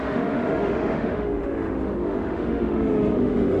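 NASCAR Cup race car's V8 engine at full throttle, held high at around 7,000 rpm. Its pitch eases slightly downward in the second half.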